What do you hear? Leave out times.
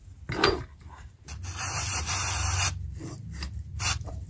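Metal parts of a 1957 NSU Quickly 48 cc engine handled during reassembly, as the crankcase half is closed.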